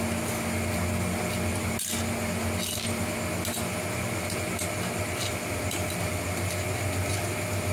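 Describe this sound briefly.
Sharp little clicks and knocks of a small screwdriver and tiny screws against a plastic RC-car inner fender liner as it is screwed together.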